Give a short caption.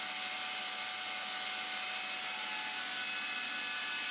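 Atlas Copco ZR75FF oil-free rotary screw air compressor running.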